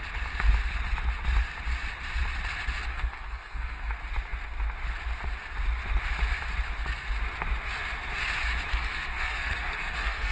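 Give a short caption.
Riding noise from a bicycle on a dirt road: wind buffeting the microphone in a low, uneven rumble, over a steady hiss of tyres rolling on dirt and gravel.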